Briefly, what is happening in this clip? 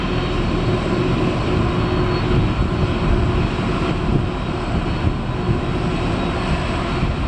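Boeing 767-300ER's two General Electric CF6 turbofan engines running as the airliner taxis away under its own power: steady loud jet noise with constant whining tones held over it.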